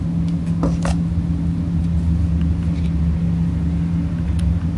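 A steady low mechanical hum with a constant pitched drone, and a few faint clicks about a second in and again near the end.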